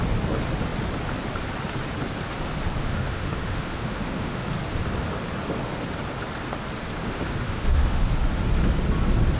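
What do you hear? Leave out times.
Steady rain.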